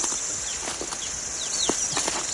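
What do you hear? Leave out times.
Outdoor natural ambience: a steady high-pitched hiss like insect buzz, with scattered clicks or steps and a few short falling chirps.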